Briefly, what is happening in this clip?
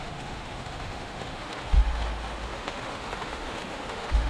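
Small electric blender running off a portable power bank that is at the limit of its output, a 200 W blender on a battery rated 150 W and 200 W at most.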